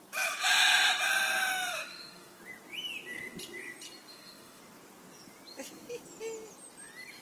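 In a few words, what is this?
rooster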